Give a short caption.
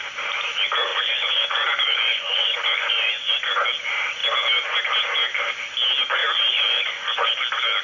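A Uniden Bearcat scanner plays the intercepted transmission of a Uniden DX4534 cordless phone in voice-scramble mode.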